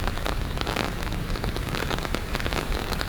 Ln., Sec., Anhe Rd., Da’an Dist., Taipei City - Walking in the rain
Thunder, Upcoming rain, traffic sound